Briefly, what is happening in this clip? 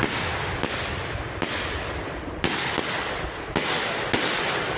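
Fireworks going off.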